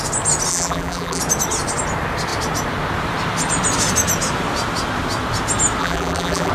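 Blue tit fledglings calling: very high, thin notes in quick runs, several bursts a few seconds apart, over a steady background noise.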